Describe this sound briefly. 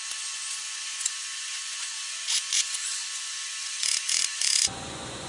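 Scattered sharp clicks and light taps, most likely from hands working on rear suspension parts under a lifted car, over a thin, tinny hiss.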